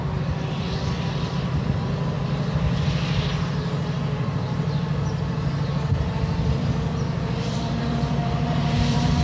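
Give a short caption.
Colas Class 70 diesel locomotive 70811, its GE PowerHaul V16 engine working under power to lift a train of empty bitumen tankers up a gradient. It is a steady low drone that grows louder as the locomotive approaches.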